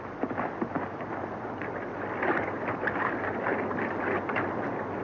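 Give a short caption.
Horses galloping into and through a shallow stream, their hooves splashing water in a dense rush of noise.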